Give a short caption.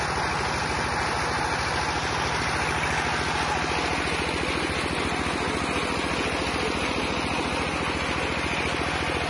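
Large-capacity peanut-shell grinding mill running steadily under its engine while milling shells, a constant mechanical drone with a rapid, even beat.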